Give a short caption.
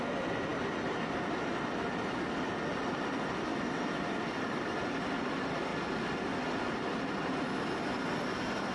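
ICE 3 high-speed train rolling slowly into a platform: a steady running noise with faint, high wheel-squeal tones that drift in pitch.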